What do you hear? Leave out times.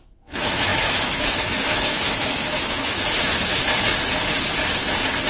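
Ice cubes clattering into the jar of a Vitamix Super 5000 blender, a few knocks as the lid goes on.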